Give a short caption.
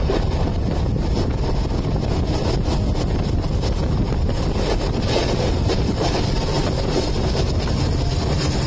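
Steady running rumble of a moving passenger train heard from an open coach door.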